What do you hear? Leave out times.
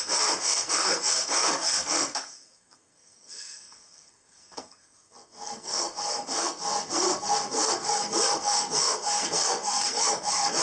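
Hand saw cutting planed pine timber in steady back-and-forth strokes. The strokes start light.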